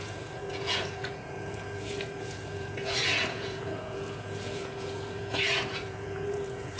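A ladle scraping and scooping chicken curry onto rice in a steel cooking pot, with a scrape every couple of seconds. About six and a half seconds in, there is one sharp clank with a brief ring, the loudest sound. A faint steady hum runs underneath.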